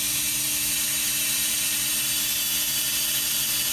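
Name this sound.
drone motor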